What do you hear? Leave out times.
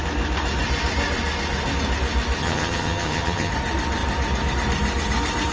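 South Western Railway electric multiple unit running along the platform road, a steady rumble of wheels and running gear with a thin steady hum above it.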